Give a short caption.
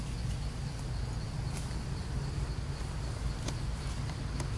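Forest insects buzzing steadily in one high tone, over a steady low rumble, with a few faint sharp clicks.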